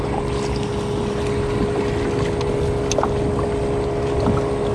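Electric trolling motor on a small aluminium boat humming steadily, one constant tone over a low rumble, with a few faint clicks.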